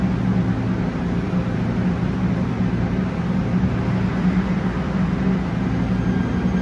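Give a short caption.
Seoul Subway Line 7 electric train pulling out of an underground station. A steady hum while it stands.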